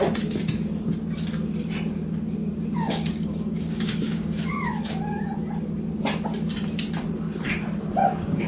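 Poodle puppies playing with their mother: a few short squeaky whimpers and yips, mostly three to five seconds in, over scattered clicks of claws on the tile floor and a steady low hum.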